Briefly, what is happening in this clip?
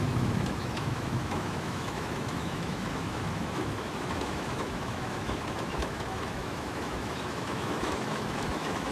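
Steady rain falling on surfaces.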